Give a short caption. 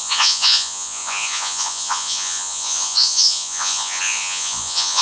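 Tropical rainforest ambience: a faint, steady chorus of insects with scattered short chirps and clicks, likely from birds.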